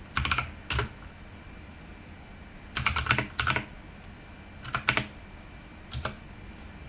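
Computer keyboard typing in about four short bursts of clicking keystrokes, with pauses between them.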